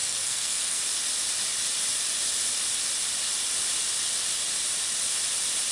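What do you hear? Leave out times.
Backyard snow gun hissing steadily as its nozzle sprays a plume of mist to make snow.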